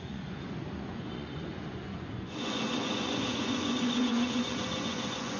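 Metal lathe cutting steel, the tool peeling off curled chips: a loud, steady scraping hiss with a hum. It comes in abruptly about two and a half seconds in and cuts off abruptly about three seconds later. Before it there is a low, steady rumble.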